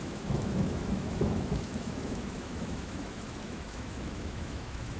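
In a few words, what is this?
rain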